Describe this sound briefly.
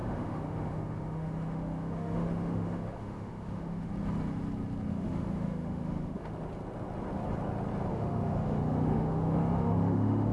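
Car engine under hard throttle heard from inside the cabin.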